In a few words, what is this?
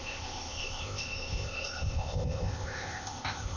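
crow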